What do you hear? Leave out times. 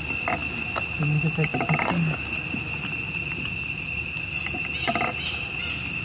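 Steady drone of insects, two high even tones that hold unchanged throughout.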